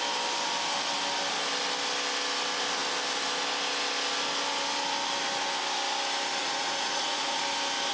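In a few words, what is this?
vacuum cleaner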